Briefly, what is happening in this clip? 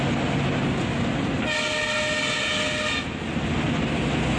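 Steady bus engine and road noise heard from inside the cab at highway speed.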